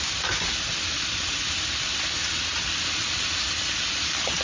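Vegetables sizzling softly in a dry non-stick frying pan, a steady hiss with no oil or water in the pan. A couple of faint clicks come through, about half a second in and again near the end.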